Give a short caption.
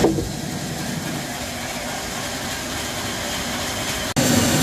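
Sawmill band saw cutting lengthwise through a cedar log to slice off a 70 mm board: a loud, steady machine hum under the hiss of the blade in the wood.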